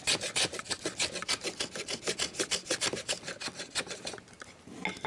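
Small shoulder plane cutting wood in quick short strokes, a rapid run of dry scrapes about four a second as it trims a joint's corner clean, stopping a little after four seconds in. One sharp knock follows about five seconds in, the loudest sound.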